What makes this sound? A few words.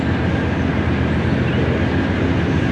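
diesel locomotive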